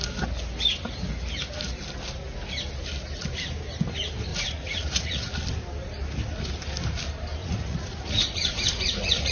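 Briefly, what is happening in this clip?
Whole dried red chillies being crushed on a sil-batta, a stone slab worked with a rocking stone muller, giving a faint scraping crunch.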